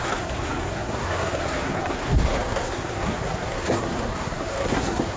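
Steady low hiss of wind and water, with one dull bump about two seconds in and a few faint ticks from handling a freshly caught fish being taken off the hook.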